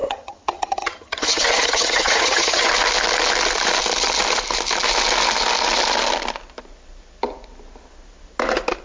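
A cupful of small 3D-printed octahedra being poured into a bottle: a few separate clicks, then a dense rattling stream of many small pieces for about five seconds that stops abruptly, with a few more clicks near the end.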